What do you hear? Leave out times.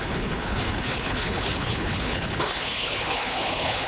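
Freight train of covered grain hopper cars rolling past at speed, with a steady rumble of wheels on rail.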